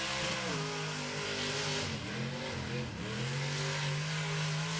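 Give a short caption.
Lifted Chevy S-10 Blazer mud truck's engine revving hard on a mud race track, its pitch climbing under acceleration and dropping off repeatedly.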